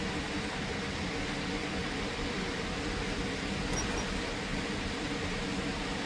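Steady cabin noise inside a Boeing 787 taxiing: an even hiss from the engines and cabin air, with a faint steady low hum.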